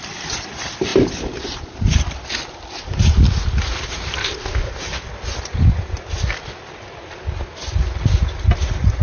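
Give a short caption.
Footsteps and scattered clicks, knocks and scrapes of manual clearing work on dry ground, with several low rumbles coming and going.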